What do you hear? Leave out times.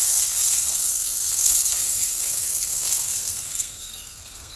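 Water from a garden hose spraying and splashing onto the wet ground and plants, loud in spells and quieter in between as the hose is swung around.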